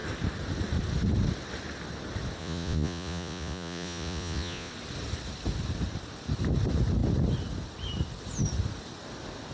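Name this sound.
wind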